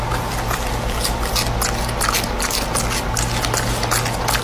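Husky chewing a small crunchy snack: irregular crisp clicks over a steady low hum.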